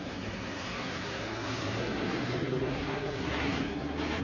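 Toyota Land Cruiser HZJ79's six-cylinder diesel engine pulling the truck through a muddy water hole, with water splashing against the vehicle in several surges, the strongest near the end.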